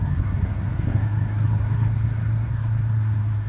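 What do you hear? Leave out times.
Off-road side-by-side UTV engine running steadily at low speed while driving, a low even drone with a faint whine drifting slowly in pitch above it.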